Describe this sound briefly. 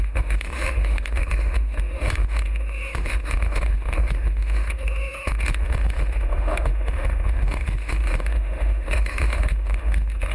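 Mountain bike descending a rough dirt and gravel trail at speed: wind rumbling on the action camera's microphone, with tyres crunching over the dirt and repeated rattles and knocks as the bike and camera mount jolt over bumps.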